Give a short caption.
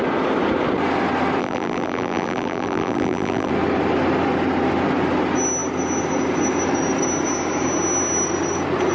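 Tile plow at work: the machine's engine running under load while its plow shank and boot drag through the soil laying drain tile, a steady clattering rumble.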